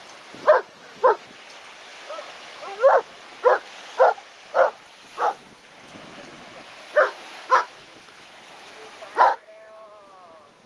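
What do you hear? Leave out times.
A dog barking in a series of about ten short, sharp barks, often in quick pairs, during rough play; just after the last bark comes a brief drawn-out falling whine.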